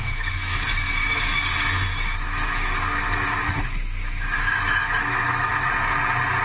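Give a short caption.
Slidetec circular sawmill running.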